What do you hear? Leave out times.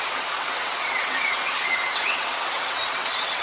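Steady rain falling, a constant hiss.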